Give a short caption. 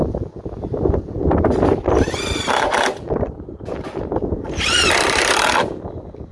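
DeWalt cordless driver driving screws into pressure-treated wood.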